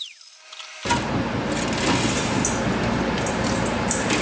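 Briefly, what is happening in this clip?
Tabletop blender motor running as it grinds laptop circuit-board pieces, a dense noise with a low hum and sharp rattling of fragments.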